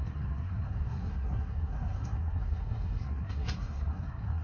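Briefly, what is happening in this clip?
Regional train running slowly, heard from inside the passenger car.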